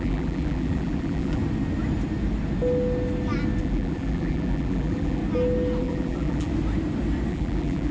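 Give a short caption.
Steady interior cabin noise of an Airbus A320-214 jet airliner in descent: a loud, even, low rush of airflow and CFM56 turbofan engine noise.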